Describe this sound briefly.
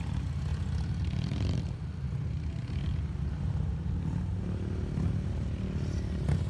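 Heavy touring motorcycles running at low revs as they manoeuvre slowly, a steady low engine sound from several bikes at once, with a few brief clatters.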